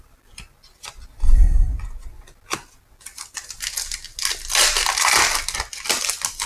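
Foil wrapper of a Panini Contenders football card pack being torn open and crinkled, a dense crackling from about three and a half seconds in until near the end. Before that come light clicks of cards being handled and a dull thump about one and a half seconds in.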